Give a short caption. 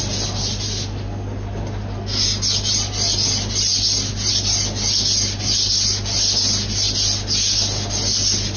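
Steel chef-knife blade rubbed back and forth across a wet Naniwa Aotoshi 2000-grit whetstone, a rapid run of gritty rasping strokes.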